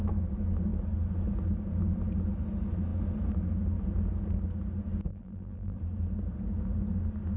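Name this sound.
wind noise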